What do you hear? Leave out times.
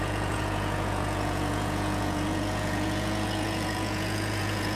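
Kubota L5018 SP tractor's diesel engine running steadily under load as it pulls a disc plough through the soil.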